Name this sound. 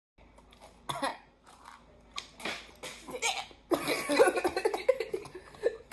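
coughing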